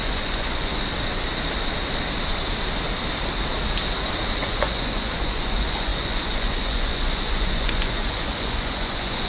199縣道4K, Mudan Township, Pingtung County - Mountain road
Beside the road, The sound of cicadas, Mountain road, Cycling team, Traffic sound